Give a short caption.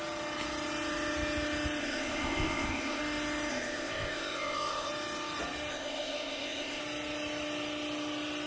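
Electric motor and hydraulic pump of a vertical waste-rag baler press running with a steady hum.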